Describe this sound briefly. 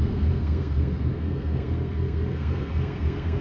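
Ducati Panigale V4 engine through an Akrapovic GP exhaust, running under way with its note rising and falling as the throttle opens and closes and the gears change.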